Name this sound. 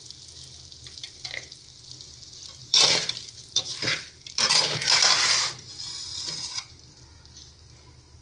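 frying pan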